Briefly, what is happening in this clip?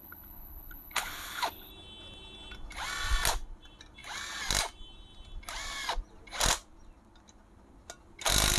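Cordless 20 V impact wrench tightening the cylinder-head nuts on a motorcycle engine.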